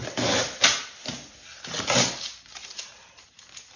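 Cardboard box being opened by hand: flaps pulled and scraped and paper rustling, in a few short bursts over the first two seconds, then only faint handling.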